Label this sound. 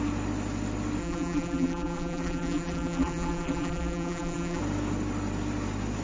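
backhoe loader engine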